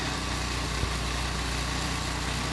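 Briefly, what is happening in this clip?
Walk-behind gas snowblower's engine running steadily while the machine clears snow and throws it from the chute.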